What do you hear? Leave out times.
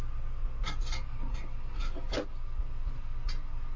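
A loud, steady low rumble with a faint steady whine above it, under scattered short clicks and rustles of gloved hands pressing electrical wire into the clips of a fluorescent light fixture.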